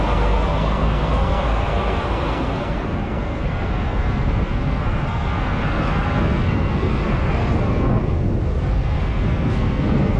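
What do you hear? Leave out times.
DAF XF truck's diesel engine and running noise as the truck drives slowly, heard from a camera mounted outside the cab.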